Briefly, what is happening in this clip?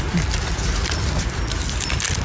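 Oyster mushrooms being pulled off a fallen log by a gloved hand: scattered small snaps and rustles.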